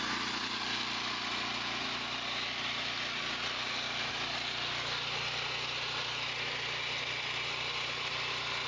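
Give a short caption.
Gas-engine pressure washer running steadily.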